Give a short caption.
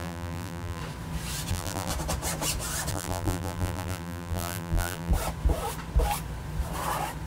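Fingers rubbing an adhesive silkscreen transfer film down onto a wooden Christmas tree cutout, pressing it flat to work out air bubbles.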